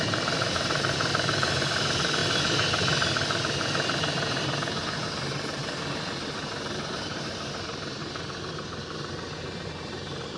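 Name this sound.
tractor engine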